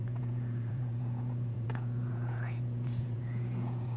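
A steady low hum, with soft whispering about two to three and a half seconds in.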